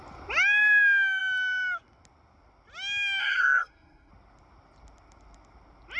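Domestic cat meowing three times in long, drawn-out meows. Each rises sharply at the start, then holds and sags slightly in pitch. The third begins near the end.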